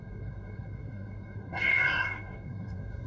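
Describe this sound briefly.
Tabby-and-white calico cat meowing.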